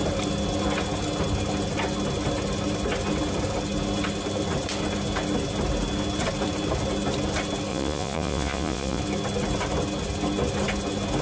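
Samsung front-loading washing machine in its wash phase, the drum turning a wet load of dark clothes: a steady motor hum with water sloshing and scattered light clicks as the load tumbles.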